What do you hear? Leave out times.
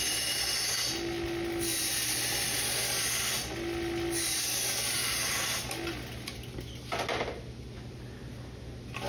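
Bench buffing motor running steadily with a hum.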